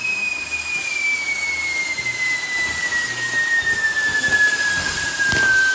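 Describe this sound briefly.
Burning fireworks castle.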